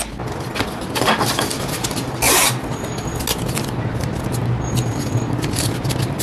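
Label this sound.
tape dispenser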